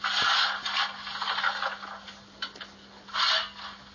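Coal-shovelling sound from the sound decoder of a Märklin 39009 BR 01 model steam locomotive, played through its small on-board speaker: three scraping shovel strokes, two in the first two seconds and one near the end, over a faint steady hum.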